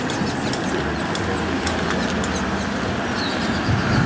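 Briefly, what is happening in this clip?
Outdoor crowd of walkers on a road, with the engine of a slow-moving vehicle running behind them.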